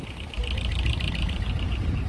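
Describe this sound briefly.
Small box truck driving past close by.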